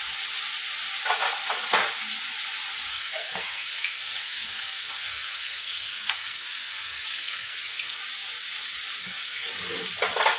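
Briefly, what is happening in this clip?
Light clicks and taps of steel utensils.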